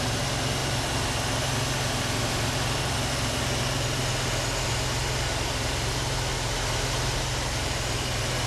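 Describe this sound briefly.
Ford 5.0 (302) V8 with a BBK throttle body idling steadily, heard up close in the open engine bay.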